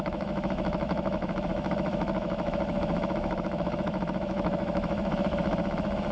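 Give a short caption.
Polini 250 two-stroke engine of a weight-shift trike ultralight running steadily at cruise power in flight, its propeller turning, with wind noise over it.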